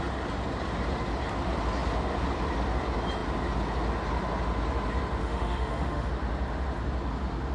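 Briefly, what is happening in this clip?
BNSF GE ES44C4 diesel locomotive passing close by.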